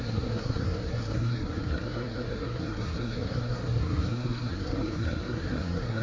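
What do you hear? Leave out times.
Toy RC monster truck driving over pavement, heard from a camera mounted on it: a steady whine from its motor and gears over a loud rumble of the tyres and chassis on the concrete.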